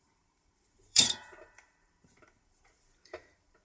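Soldering iron set back in its metal stand with one sharp, ringing clink about a second in, followed by a few faint ticks and a small click near the end.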